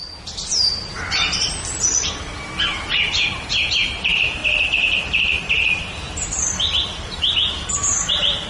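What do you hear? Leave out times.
Woodland birdsong recording.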